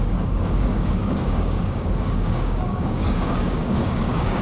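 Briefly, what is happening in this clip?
Tram running along its track, heard from inside the car.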